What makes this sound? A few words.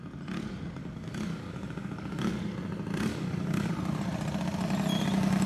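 mini bike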